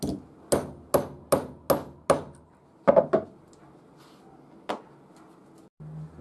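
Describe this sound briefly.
Hammer blows setting brass fasteners into a leather sheath on a wooden block: two quick runs of about seven sharp strikes each, with a faint metallic ring, and a few single blows between and after.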